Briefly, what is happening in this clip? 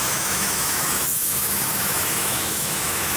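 Gravity-feed paint spray gun hissing steadily as it sprays primer onto a car fender in overlapping passes.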